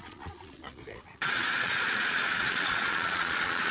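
Steady rush of fast-flowing floodwater, starting suddenly about one and a half seconds in, after a few faint short sounds.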